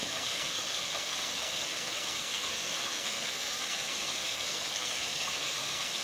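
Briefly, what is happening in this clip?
Small waterfall spilling off a rock ledge and splashing onto stones.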